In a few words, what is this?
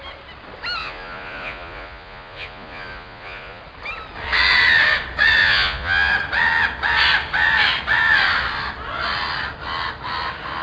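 bird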